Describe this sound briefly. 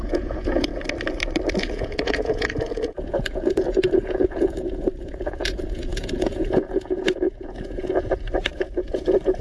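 Underwater sound picked up by a camera in the sea: a steady, muffled rush of water with many sharp clicks and crackles scattered through it.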